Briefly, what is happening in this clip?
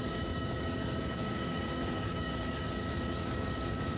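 Helicopter in cruising flight heard from inside the cabin: a loud, steady drone of rotor and engine with several constant high whining tones over it.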